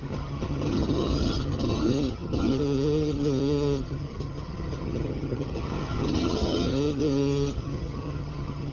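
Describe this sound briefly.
Single-cylinder two-stroke engine of a 1996 Kawasaki KX250 dirt bike with an FMF Gnarly pipe, revving up and dropping back again and again as it is ridden hard through the gears, with wind and trail noise on the helmet microphone.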